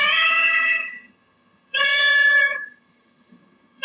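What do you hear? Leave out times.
Domestic cat meowing: three long, drawn-out meows.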